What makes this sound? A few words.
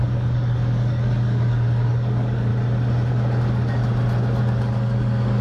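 bulldozer engine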